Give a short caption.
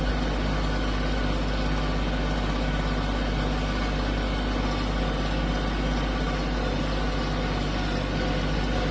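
Kioti CK2610 compact tractor's three-cylinder diesel engine running steadily as the tractor drives along.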